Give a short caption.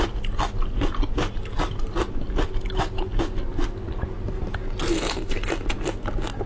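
Large shrimp being peeled and eaten close to a clip-on microphone: a steady stream of small crackles and clicks of shell and flesh.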